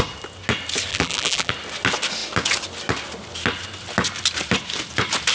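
A basketball being dribbled, bouncing at an even pace of about two bounces a second, with fainter taps in between.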